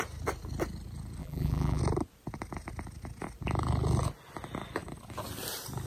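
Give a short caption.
Maine Coon cat purring close to the microphone.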